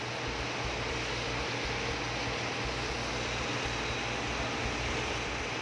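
Fire tender's engine and water pump running steadily, with the rush of hose jets spraying water.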